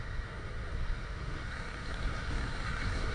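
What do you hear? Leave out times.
Yamaha XT350's single-cylinder four-stroke engine running steadily at cruising speed, with wind noise on the microphone. The owner calls the bike slightly misfiring.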